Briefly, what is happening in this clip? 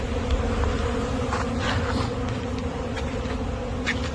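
Honeybees buzzing in flight around their hive entrances: a steady hum from many bees out on a cleansing flight.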